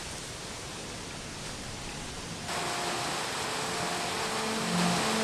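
Steady hiss of wind through tall bamboo leaves, then, about two and a half seconds in, a sudden change to the louder rush of water spilling over a small rocky cascade. Low held string notes come in beneath the water near the end.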